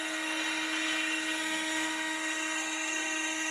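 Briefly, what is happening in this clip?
High-speed spindle of an 8' x 4' rack-and-pinion CNC router running steadily, a whine of several steady pitches over the noise of its cutter routing grooves through a wooden board.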